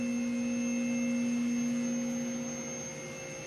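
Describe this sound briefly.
Steady machine hum holding a few fixed pitches.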